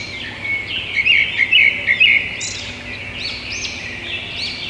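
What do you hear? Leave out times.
Woodland songbirds singing.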